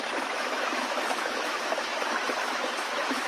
Kneža, Most na Soči, Slovenia - A Bee Stream in the Valley Of Baska Grapa
A tributary of a brook in the Valley Of Baska Grapa
TASCAM DR100-MKIII
Audio Technica 897 Line+Gradient Shotgun Microphone
Walking on the tributary up & down to get some interesting moments, while placing the boom pole in the right direction of the water source.